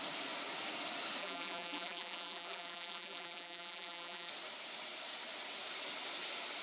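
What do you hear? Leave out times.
High-speed milling spindle on an industrial robot arm running steadily as it machines a block, a high steady whine over a wide hiss.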